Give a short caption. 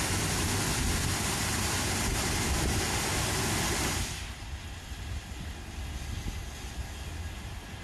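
Automatic gantry car wash running over a parked car: a low machine rumble throughout.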